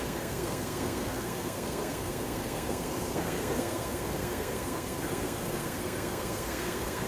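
BART train standing at an underground platform with its doors open, its equipment giving a steady hum and hiss that does not change.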